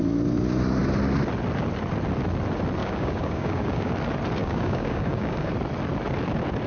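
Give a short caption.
Motorcycle riding sound from on-bike cameras: wind rush and a running engine, changing abruptly a few times.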